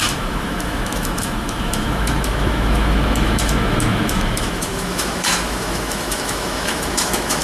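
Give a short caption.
Irregular keystrokes on a laptop keyboard, a few of them sharper and louder taps, over a low steady room hum.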